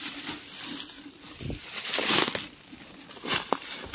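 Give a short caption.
Dry fallen leaves and withered grass rustling and crackling in several short bursts.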